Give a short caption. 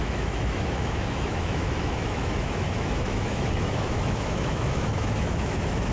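Waterfall's falling water: a steady, unbroken rush of noise.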